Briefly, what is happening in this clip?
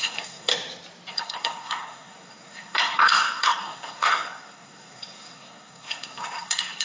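Steel wrench clinking against the fuel-line fitting of a Cummins 6BT diesel as it is tightened by hand.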